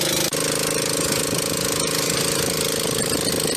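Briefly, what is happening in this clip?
Outboard motor of a small wooden river boat running at a steady pace.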